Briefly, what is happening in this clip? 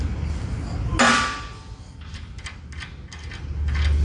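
A hammer strikes the steel steering arm and tie-rod end of a truck's front suspension.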